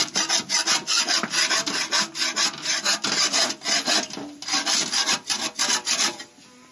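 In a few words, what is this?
rasping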